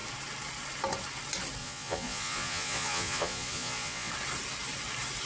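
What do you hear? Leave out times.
Cubed chicken breast and onion sizzling steadily in a nonstick wok, stirred with a wooden spoon that knocks against the pan a few times.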